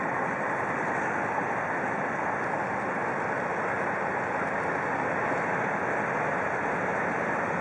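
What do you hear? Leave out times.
Steady drone of a river push boat's diesel engine with the wash of its barge convoy, growing slowly louder as it passes.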